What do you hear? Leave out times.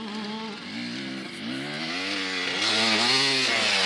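Dirt bike engine revving.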